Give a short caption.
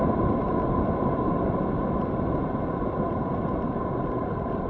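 Wind rushing over an action camera's microphone as a road bike coasts at around 30–40 km/h.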